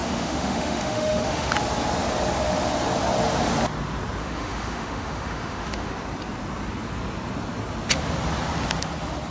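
Steady, low, rumbling outdoor background noise. It drops abruptly about three and a half seconds in, and a few sharp clicks come near the end.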